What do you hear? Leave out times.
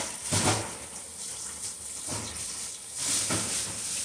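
Kitchen tap running into a sink, with occasional knocks and clatter of dishes being handled.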